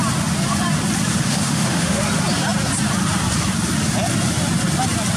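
A steady low rumble with faint, indistinct voices in the distance.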